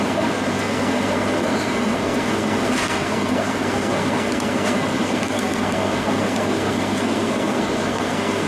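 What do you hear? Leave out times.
Steady hum of aquarium pumps and filtration with a constant wash of moving water, made of several fixed pitches over a smooth hiss.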